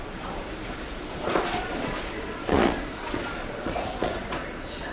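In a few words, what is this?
thump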